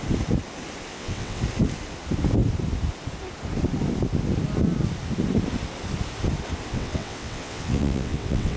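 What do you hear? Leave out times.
Ocean swell surging and breaking against rocks, with wind buffeting the microphone in irregular gusts.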